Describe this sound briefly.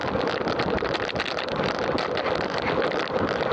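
Wind rushing over an action camera's microphone while riding at speed.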